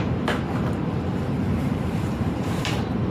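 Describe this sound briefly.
Plastic cling wrap being pulled from its cardboard box and stretched over a sheet pan: scattered crinkles and sharp clicks.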